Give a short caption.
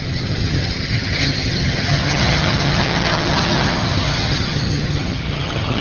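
Small surf breaking and washing up a sandy beach in slow repeated swells of hiss.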